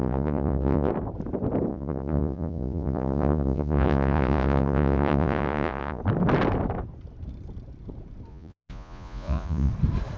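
Wind rushing over the microphone of a camera riding along on a moving bicycle, with children's voices mixed in. About six and a half seconds in it drops away, and after a brief break a quieter stretch follows.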